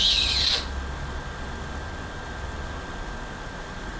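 Steady low hum of room tone, opened by a brief hiss lasting under a second.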